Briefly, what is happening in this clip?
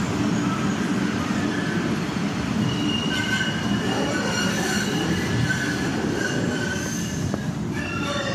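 Green Line subway train running through Boylston station, a loud steady rumble.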